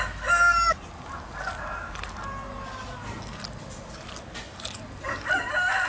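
A rooster crowing: a burst of calls at the start, a long falling crow from about one and a half seconds in, and more crowing near the end.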